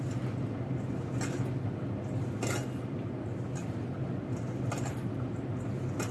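Sliced snake gourd being tossed and rubbed with salt by hand in a stainless steel bowl: a soft wet rustle of the slices, with about half a dozen irregular light metallic clinks against the bowl, over a steady low hum.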